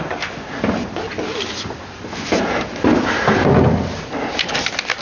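Irregular knocks, clicks and rustles of hands working a flexible banner's bottom pole into a mobile billboard sign frame, with a longer rustle midway and a quick run of clicks near the end.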